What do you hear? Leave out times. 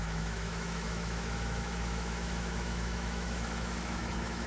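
Isuzu street sweeper truck running steadily at low speed, its diesel engine humming under a continuous hiss from the sweeping gear.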